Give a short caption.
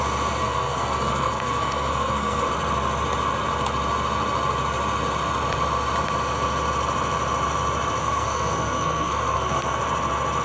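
Metal lathe running steadily at roughly 500 to 700 rpm, spinning a large DC forklift traction motor armature while the tool takes a very fine power-fed cut across the copper commutator.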